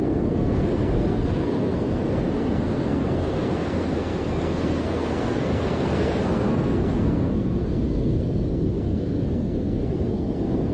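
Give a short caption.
Ocean surf washing in around the legs, a steady hiss that swells now and then, over a low, steady rumble of wind on the microphone.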